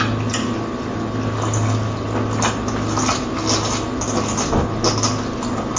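A person drinking in long gulps from a large glass mug of iced drink, with a scatter of short, wet swallowing and mouth clicks.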